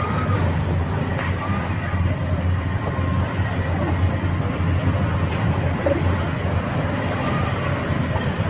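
Busy street ambience: a steady low rumble of traffic, with faint voices now and then.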